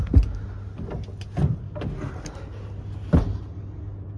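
Irregular knocks and bumps from someone moving about among the timbers of a truss roof space, the loudest just after the start and about three and a half seconds in, over a steady low hum.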